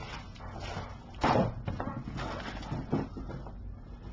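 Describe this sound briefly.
Plastic shrink-wrap being crinkled and peeled off a DVD case, with scattered crackles and a few sharp knocks of the case being handled.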